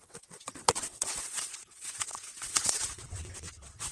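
Cardboard card-storage box being handled and opened by hand, then bubble wrap pulled out and unfolded: faint scattered taps, clicks and plastic crinkles.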